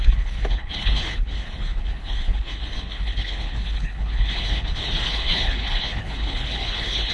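Wind buffeting the microphone of a camera worn by a galloping rider: a steady rush with a deep rumble and a hiss over it, rising and falling without a clear beat.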